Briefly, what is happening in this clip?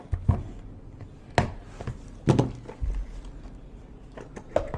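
A cardboard trading-card box being handled and opened: scattered light knocks and taps, about six spread through, as the box is picked up off the table and its lid worked off.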